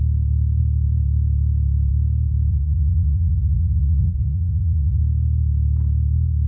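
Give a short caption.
Yamaha Tracer 900 GT's 847 cc inline-three through an Akrapovic exhaust, ridden at low speed, its engine speed rising and falling through the gears. A few sharp pops come from the exhaust, popping that the owner finds new since the bike's Woolich dyno retune.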